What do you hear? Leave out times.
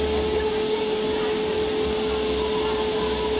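Steady mechanical hum with one constant mid-pitched tone and a low throb underneath, as from a small fan or blower motor running continuously.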